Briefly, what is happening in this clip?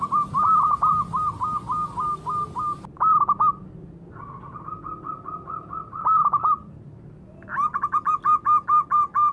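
Zebra dove (perkutut) cooing: repeated phrases of rapid staccato coo notes, several in a row.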